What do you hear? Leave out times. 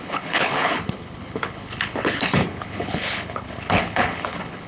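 Irregular sharp plastic clicks and snaps as the bottom base panel of an MSI gaming laptop is pried away from the chassis with a plastic pry tool.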